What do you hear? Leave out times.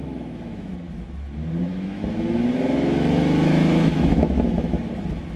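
2017 Ford Mustang 3.7-litre V6 through a Roush axle-back exhaust, revved in place.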